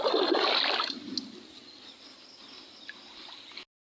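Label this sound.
water splashing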